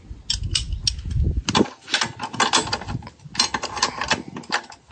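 Ratchet wrench clicking in quick irregular runs as the bolts of a motorcycle crash guard are tightened down.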